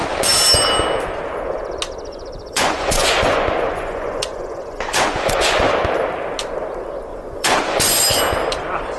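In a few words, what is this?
rifle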